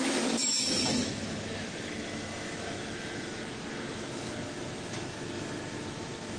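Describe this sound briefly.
Roll forming machine running steadily as a steel profile feeds through its forming rollers, with a continuous hum.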